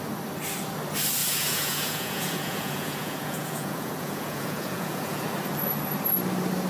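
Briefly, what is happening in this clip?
Inside a city bus: the diesel engine runs steadily.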